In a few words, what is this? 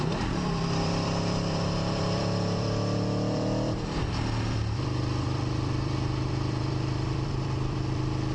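motorcycle engine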